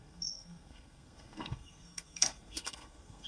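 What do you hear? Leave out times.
Scattered clicks, snaps and light knocks of hand work on a fresh banana leaf stalk on a wooden table: a knife cutting the stalk and a thin stick being worked into it.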